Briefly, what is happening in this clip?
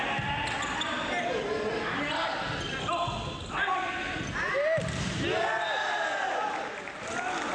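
Volleyball rally in a reverberant sports hall.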